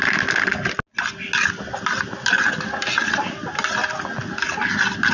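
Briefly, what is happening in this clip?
A plastic milk-powder packet crinkling as it is shaken out over a bowl. After a short break, a steel spoon stirs the milk powder into water in a steel bowl, scraping and clinking against the bowl, with a faint steady hum behind.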